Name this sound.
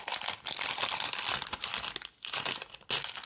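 sticker sheet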